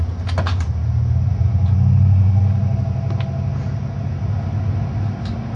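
Microwave oven running with a steady low electrical hum that swells louder about one and a half seconds in. A quick run of sharp clicks comes a little under half a second in, and a few single clicks follow later.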